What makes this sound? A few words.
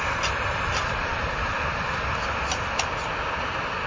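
gas stove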